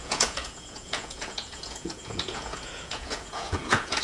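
Plastic packaging and cardboard rustling and crinkling as parts are handled in a box, with scattered small clicks and a few sharper knocks near the end.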